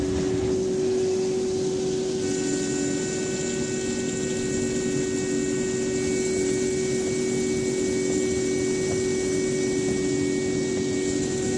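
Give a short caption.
Ceramic chamfering machine's spindle running while its tool grinds the edge of a ceramic plate under a flood of coolant spray: a steady hum and a high hiss of spraying coolant.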